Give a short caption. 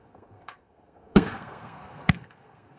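A 3-inch fireworks cake firing its shells of brocade and dahlia effects.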